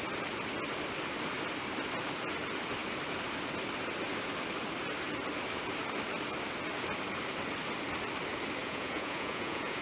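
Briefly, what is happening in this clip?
Steady rush of a small cascade pouring over rock into a pool on a mountain stream.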